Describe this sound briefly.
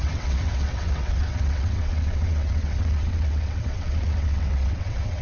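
Freshly built Chrysler 440 big-block V8 with a tunnel ram and two Edelbrock four-barrel carburettors idling steadily and loud, at around 730 to 800 rpm.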